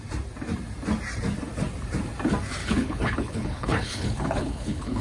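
LMS Black Five 4-6-0 steam locomotive 45407 passing close by at slow speed, its exhaust chuffing in a regular beat of about three a second over the hiss of escaping steam and the rumble of its wheels on the rails.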